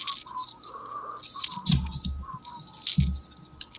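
Scattered light clicks and handling noises from nickels being handled and sorted by hand, with two soft low thumps about two and three seconds in.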